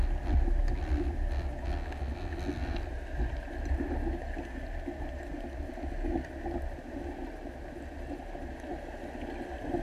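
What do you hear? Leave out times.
Underwater sound through an action camera's waterproof housing on a dive.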